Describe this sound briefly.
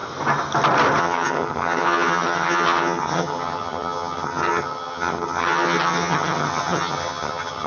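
Caterpillar 329E hydraulic excavator running while its steel bucket scrapes, lifts and drops broken concrete slabs.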